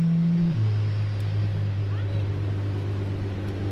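Apollo IE's V12 engine held at raised revs with a steady note, then dropping suddenly back to a steady idle under a second in.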